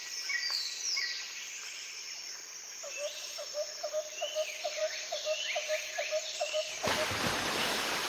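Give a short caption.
Several birds chirping and calling outdoors: short falling chirps, runs of quick repeated notes and a lower pulsed call.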